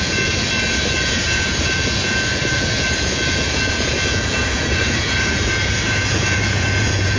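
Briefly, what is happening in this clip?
Freight train of coal hopper cars rolling steadily past on the rails.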